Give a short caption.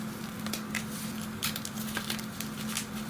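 Fresh, hard blocks of gym chalk being squeezed and crumbled by hand, giving a dense, irregular run of crunches and crackling snaps. A steady low hum runs underneath.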